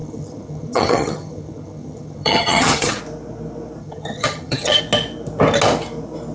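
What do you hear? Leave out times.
Cutlery and dishes clinking and clattering as they are hand-dried with a towel and set down: a string of about eight short, separate clatters.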